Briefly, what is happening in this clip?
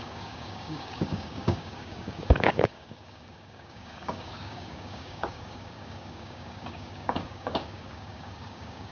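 Ground beef sizzling and simmering in a saucepan after water has been added.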